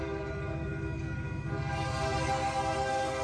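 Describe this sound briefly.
Union Pacific diesel freight locomotives sounding their air horn, a chord of several steady tones, at a grade crossing.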